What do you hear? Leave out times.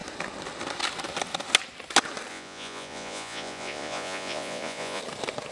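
Skateboard wheels rolling over stone paving, broken by sharp clacks of the board's tail popping and landing, several times.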